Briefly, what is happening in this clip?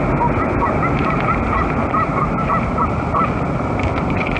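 Canada geese honking: many short, separate calls over steady background noise.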